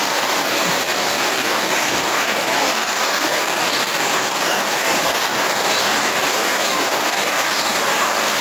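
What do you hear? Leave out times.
Heavy tropical downpour: rain falling in a steady, even rush with no let-up.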